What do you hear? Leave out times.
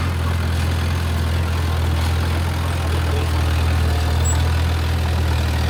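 Heavy earthmoving machine's diesel engine running continuously.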